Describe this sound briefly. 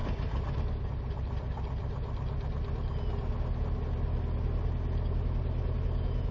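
Chevy S10 pickup's 2.5-litre four-cylinder engine, heard from inside the cab, settling into a steady idle right after starting. It runs rough with a knock that the owner takes for rod knock.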